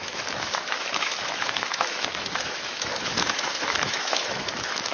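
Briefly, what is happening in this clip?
Mountain bike rolling fast downhill over a dirt trail covered in dry leaves: a steady hiss and crackle of tyres on leaves and twigs, peppered with rattles and knocks from the bike over bumps.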